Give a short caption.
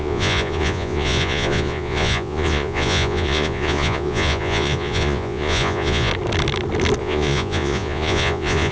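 Steady loud rumble with a dense run of rapid rattling ticks: road vibration and wind buffeting on the microphone of a camera carried on a moving bicycle.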